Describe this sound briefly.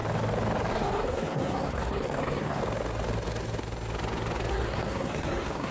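Military turbine helicopter running close overhead: steady rotor and engine noise with a high turbine whine that slowly creeps up in pitch.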